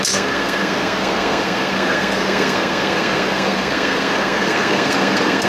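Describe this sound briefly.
Steady rain, a continuous even hiss, over a faint constant low hum.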